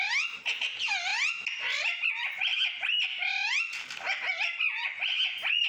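Indian ringneck parakeet calling: a loud, almost unbroken run of high squawks and chatter, each call gliding up and then down in pitch.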